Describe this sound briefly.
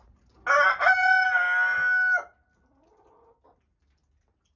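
Chickens clucking.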